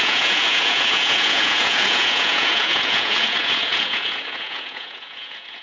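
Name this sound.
applause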